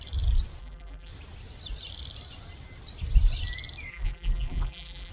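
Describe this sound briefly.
Several wild birds calling and chirping, with short trills and a few whistled notes. Gusts of wind rumble on the microphone several times.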